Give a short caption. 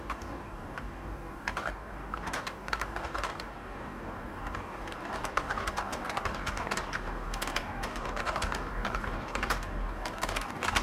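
Typing on a computer keyboard: irregular runs of quick key clicks, entering shell commands.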